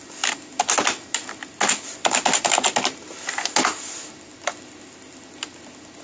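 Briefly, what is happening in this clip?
Computer keyboard typing.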